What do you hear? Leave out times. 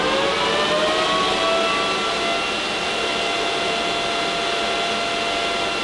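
AvalonMiner 821 Bitcoin miner's cooling fan spinning up at power-on.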